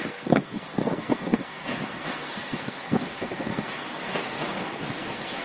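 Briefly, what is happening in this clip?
Class 158 diesel multiple unit moving along the platform close by: diesel engine running, with wheels clicking and knocking over the rail joints.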